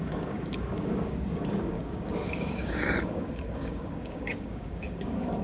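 Cutlery and dishes at a meal: scattered light clicks and a short scrape about two and a half seconds in, over a low steady rumble.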